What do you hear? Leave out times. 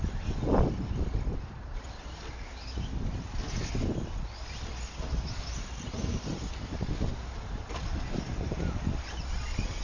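Radio-controlled 1/10-scale short-course 4x4 trucks racing on a dirt track, their motors and tyres mixed with voices on the drivers' stand.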